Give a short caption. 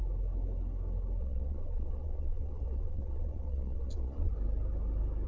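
Steady low background rumble.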